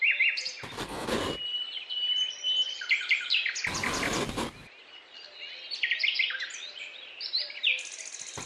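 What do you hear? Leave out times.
Birds chirping and trilling throughout.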